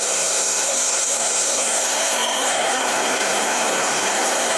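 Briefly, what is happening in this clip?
Small electric hydraulic pump of a 1/14-scale RC MAN tipper truck whining steadily as it drives the ram that raises the tipper body to dump its load of soil.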